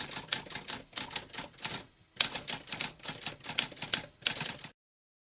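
Typewriter typing: rapid keystrokes in quick succession, with a brief pause about two seconds in, then stopping abruptly about four and a half seconds in.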